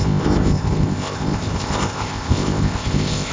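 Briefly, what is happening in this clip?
Riding noise from a moving bicycle.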